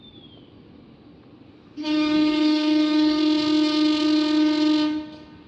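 Diesel locomotive's air horn sounding one long steady blast of about three seconds, starting about one and a half seconds in, on a single note, then trailing off.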